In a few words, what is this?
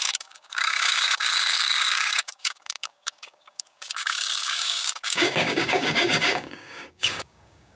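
file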